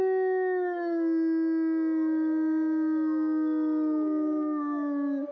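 Gray wolf giving one long, low-throated howl that steps down slightly in pitch about a second in, holds, then slides down and fades near the end.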